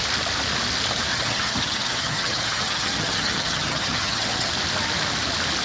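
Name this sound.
fountain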